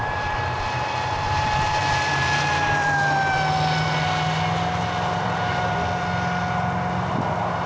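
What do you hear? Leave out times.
Electric motor and propeller of a Dynam Hawksky RC plane whining steadily as it makes a fly-by.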